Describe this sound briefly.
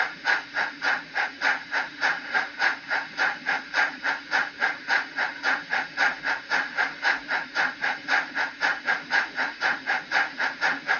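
Rapido Stirling Single model steam locomotive chuffing on a rolling road.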